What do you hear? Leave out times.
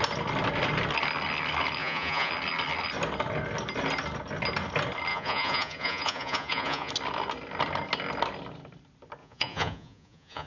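Antique hand-cranked cast-iron post drill running, its gears turning with a steady mechanical clatter as the twist bit bores into a wood board.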